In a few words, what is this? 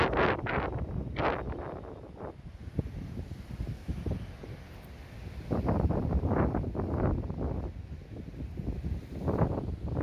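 wind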